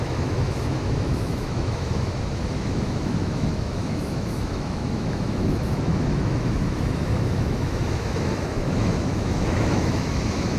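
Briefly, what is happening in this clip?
Heavy ocean surf breaking and churning against the rocks, with wind buffeting the microphone.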